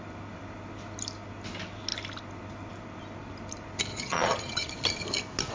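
A metal spoon stirring a vinaigrette in a glass bowl, clinking sharply and repeatedly against the glass from about four seconds in.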